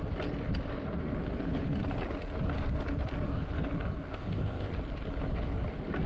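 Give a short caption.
Mountain bike ridden along a dirt trail: a steady rumble of tyres and wind on the microphone, with scattered rattles and clicks from the bike.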